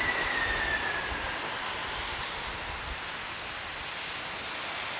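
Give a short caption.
Boeing 767-300F freighter's twin turbofans roaring in reverse thrust as it rolls out after landing on a wet runway, with a rushing hiss of spray.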